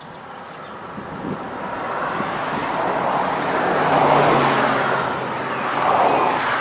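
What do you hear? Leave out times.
A motor vehicle passing close by.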